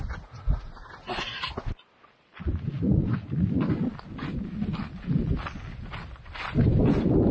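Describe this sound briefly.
Footsteps crunching on a dry, rocky dirt trail: a quick, uneven run of short scuffs from several walkers.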